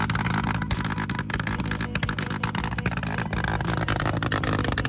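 Yamaha R15's 155 cc single-cylinder engine idling through a full-system aftermarket exhaust, with a rapid, irregular crackle of backfire pops from the tailpipe. This is the backfire trick: after a full-rpm rev, the ignition switch is flicked off and on, so unburnt fuel ignites in the exhaust.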